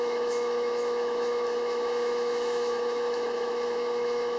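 Steady hum: one constant mid-pitched tone with fainter steady tones above and below it.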